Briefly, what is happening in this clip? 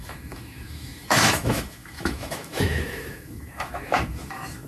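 Scattered metallic clicks and knocks of hand work on a Gilera GP800 scooter engine on a workbench.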